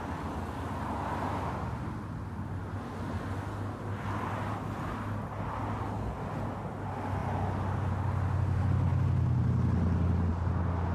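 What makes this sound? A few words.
road traffic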